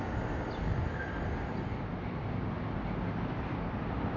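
City street traffic noise: a steady rumble of vehicles on the road.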